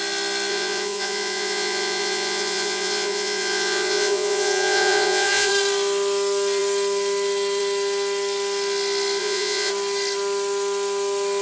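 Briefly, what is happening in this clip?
Water-cooled spindle of a rotary stone CNC router carving a stone sculpture: a steady whine over the hiss of the bit cutting stone.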